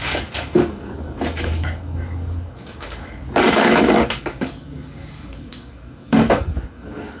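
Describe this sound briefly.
Plastic footbath basin and its removable plastic attachment being handled: a string of hollow plastic knocks and clatters.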